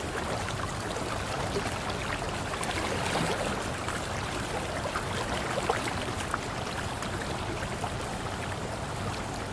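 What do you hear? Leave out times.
Small waterfall splashing steadily into a rocky pool, an even rush of falling water with a few brief louder splashes.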